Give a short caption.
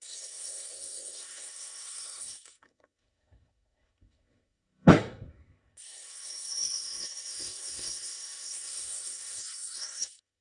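Cordless circular saw cutting into a dry apple-wood log.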